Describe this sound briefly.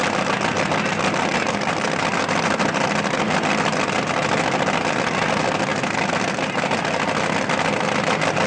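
Supercharged nitro-burning top fuel drag racing engines running steadily at idle.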